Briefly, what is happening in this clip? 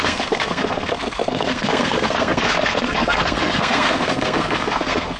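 Hoofbeats of horses pulling chariots: a dense run of rapid thuds.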